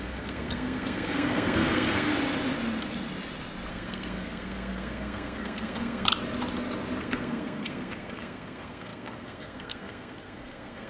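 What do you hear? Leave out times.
A bichon licking and lapping broth off a spoon, a run of small wet smacking clicks.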